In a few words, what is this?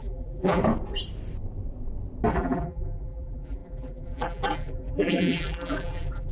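cooking utensils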